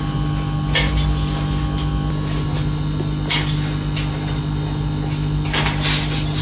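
A bamboo kite spar handled and worked, giving a few sharp clicks and scrapes in three short clusters over a steady low electrical hum.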